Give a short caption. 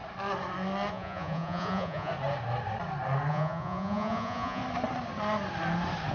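Nissan Silvia S13 drifting: its engine revs climb and drop over and over as the throttle is worked through the slides, with skidding noise from the sliding rear tyres.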